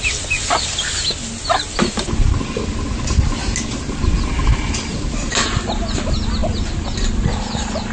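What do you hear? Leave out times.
A spatula stirring and scraping vegetables in a pan over a wood fire, with a soft frying sizzle and scattered clinks.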